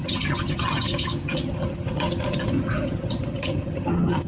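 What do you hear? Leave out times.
Whey dripping and trickling from curds squeezed by hand in a cheesecloth bag into a plastic colander, a run of small irregular splashes.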